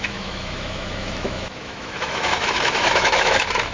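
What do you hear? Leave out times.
Plastic toys (building bricks and a plastic toy vehicle) cracking, snapping and crunching under a slowly rolling car tyre, in several bouts of dense cracking with brief lulls between.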